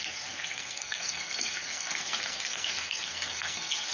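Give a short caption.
Whole climbing perch (koi) sizzling as they fry in hot mustard oil in a frying pan.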